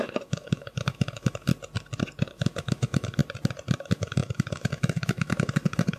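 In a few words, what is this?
finger tapping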